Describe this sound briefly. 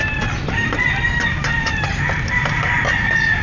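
Chickens clucking and a rooster crowing in the background.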